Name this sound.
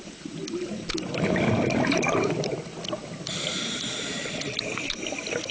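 bubbles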